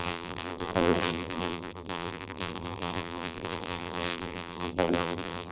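Ground fountain fireworks spraying sparks: a dense, steady crackling hiss, with louder bursts about half a second in and again about four and a half seconds in. It dies down near the end.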